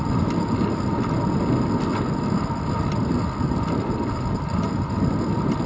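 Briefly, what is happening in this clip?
Wind buffeting the microphone of a handlebar-mounted GoPro on a moving bicycle, mixed with tyre rumble from the asphalt carried through the handlebars.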